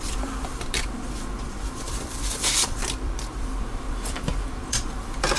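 A few light handling clicks, then an Apple Disk II floppy drive's head stepper rattling for about a second and a half near the end as it steps the read/write heads back toward track zero, while the drive fails to read.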